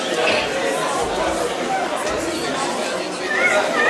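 Audience chatter in a hall, many voices talking at once, with two low thuds in the middle.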